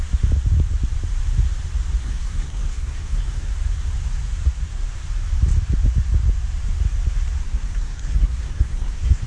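Wind buffeting the microphone: uneven low rumbling with a few soft thumps over a steady hiss.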